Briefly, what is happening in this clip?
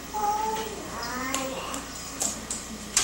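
A toddler's high-pitched vocal sounds.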